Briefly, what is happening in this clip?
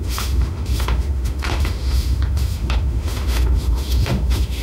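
A sheet of paper being folded and creased by hand: irregular crisp rustles and small snaps over a steady low hum.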